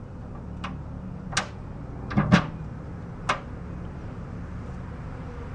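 A handful of short, sharp knocks and taps of wooden beehive equipment (the nuc box and its parts) being handled, about a half to three and a half seconds in, over a faint steady low hum.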